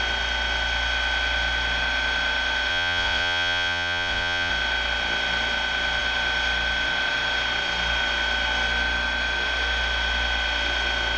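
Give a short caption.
Align 700E electric RC helicopter heard from its onboard camera: a steady, high-pitched whine from the electric motor and drive gears over rotor noise.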